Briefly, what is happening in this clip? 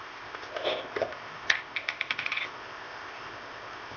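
Corn and butter heating in an enamelled cast-iron pot beside a pot of water coming to the boil, a steady low sizzle under it, while salt and pepper go in.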